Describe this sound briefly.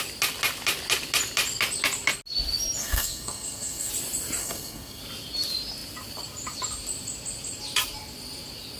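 Wild birds chirping.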